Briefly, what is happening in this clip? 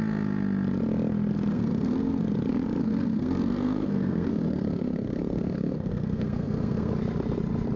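Small motorcycle engines, among them a 49cc Shineray, running on bare exhaust pipes with no mufflers. The engines rev up and down again and again as the bikes ride along.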